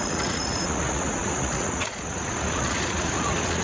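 A steady, high-pitched insect trill over a constant low rushing noise, with a brief click about halfway through.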